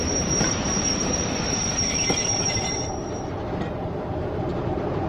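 Train wheels squealing on the rails: one steady high-pitched squeal over the train's rumble that stops about three seconds in, leaving a quieter low rumble.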